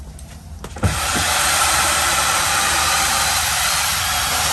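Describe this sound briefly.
Pressure washer wand spraying floor mats, a steady hiss over a low hum.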